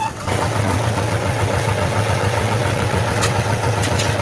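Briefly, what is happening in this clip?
Diesel engine of a Thaco Forland dump truck running steadily.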